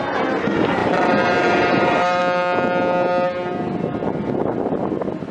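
A ship's horn sounds one steady blast about two and a half seconds long, starting a little over half a second in.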